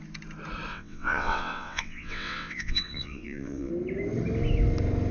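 A short high beep about three seconds in, then an electric bow-mount trolling motor spinning up, its whine rising in pitch and then holding steady. A few sharp clicks come just before the beep.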